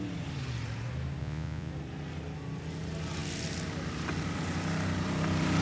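Engine of an off-road racing vehicle revving, its pitch swinging up and down about half a second in, then running hard at a steady pitch and growing louder toward the end.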